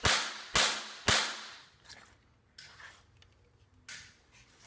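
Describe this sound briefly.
Dead blow hammer striking a wooden form block laid on a dented Sherman trap top panel, pounding the creases out.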